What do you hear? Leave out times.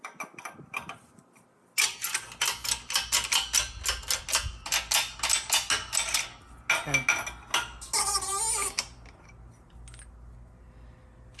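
A steel transmission sun gear handled on the steel plates of a shop press, clicking and rattling against the metal.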